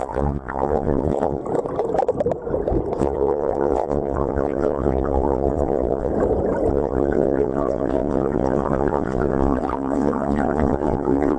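Muffled underwater sound of a flowing river picked up by a submerged camera: a steady rushing and gurgling of the current, with a few small knocks as stones on the riverbed are moved. A low steady hum comes in over the last few seconds.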